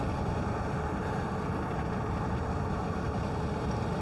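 Steady road and engine noise inside a moving car's cabin: an even low rumble with a faint steady hum above it.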